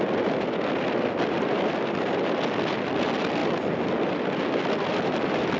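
Steady wind blowing across the microphone, a continuous even rush that does not let up.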